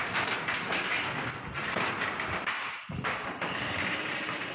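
Corrugated iron roofing sheets rattling and knocking as they are lifted by hand and walked on: a steady run of irregular clatter and knocks, with a short lull about three seconds in.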